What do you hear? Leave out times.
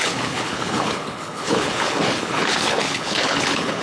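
Rustling swishes of a varsity jacket's fabric as it is pulled off the shoulders and arms, coming in several separate bursts.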